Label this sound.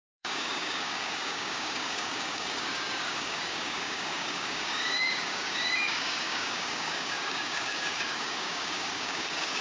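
weir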